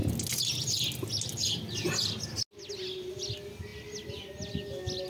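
Small birds chirping and twittering in quick, dense calls. About halfway through the sound cuts off abruptly, then resumes with sparser chirps over a faint steady hum.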